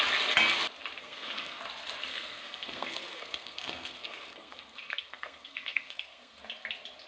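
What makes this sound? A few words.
frying food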